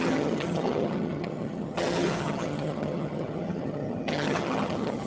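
Aerial fireworks exploding: three loud booms about two seconds apart, each dying away slowly.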